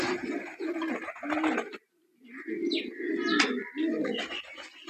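A flock of domestic fancy pigeons cooing over and over, low arched calls following one another with a short pause about one and a half seconds in. A brief rustling burst comes at the start, and a few high chirps sound about two and a half to three and a half seconds in.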